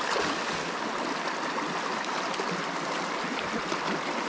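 Shallow river rushing over rocks in a riffle: a steady sound of flowing water.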